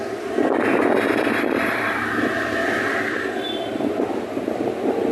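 An EMD MP15AC diesel switcher locomotive coasting slowly toward the listener. Its wheels knock over rail joints and switch points in a quick burst starting about half a second in, then it settles into a steadier rolling rumble.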